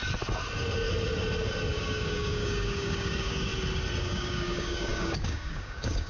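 Zip line trolley's pulleys running along the steel cable, with a whine that slowly falls in pitch as the trolley slows into the landing, over wind rush on the microphone. Two sharp knocks near the end as the trolley is stopped at the platform.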